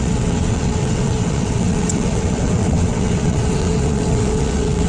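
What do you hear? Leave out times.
Steady low rumble of a car's running engine and the traffic around it, heard from inside the cabin, with a steady mid-pitched hum over it.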